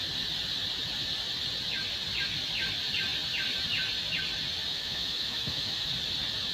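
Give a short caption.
Steady high-pitched drone of an insect chorus.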